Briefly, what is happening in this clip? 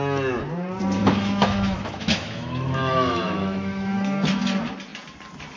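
Cattle mooing in a handling yard.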